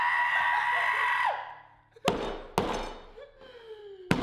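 A man's high-pitched scream, held at one pitch for about a second and a half, a pain reaction to extremely spicy ramen. It is followed by two sharp thumps, a falling whine, and another thump near the end.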